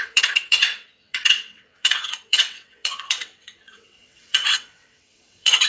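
Metal spoon scraping sour cream out of a small glass jar, clinking and scraping against the glass in a quick, irregular series of strokes that thin out in the second half.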